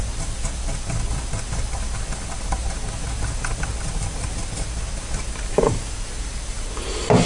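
Cotton swab scrubbing the wet surface of a circuit board, a faint, irregular scratchy rubbing. It is followed by a few light clicks, the sharpest about three-quarters of the way through.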